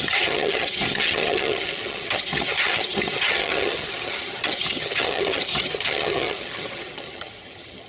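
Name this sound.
rifle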